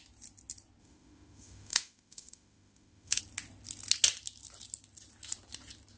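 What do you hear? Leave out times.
Thin, freshly fried homemade potato chips being snapped and broken by hand, giving sharp, dry cracks.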